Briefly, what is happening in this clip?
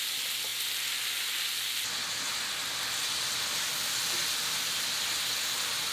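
Yakisoba noodles sizzling and being stir-fried in an iron frying pan, a steady frying hiss that jumps in level abruptly several times.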